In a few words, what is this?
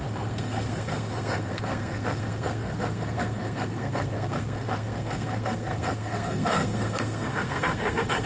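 dog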